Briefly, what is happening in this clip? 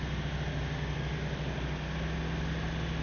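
Light aircraft's piston engine and propeller droning steadily in cruise, the pitch of the drone shifting slightly a couple of times.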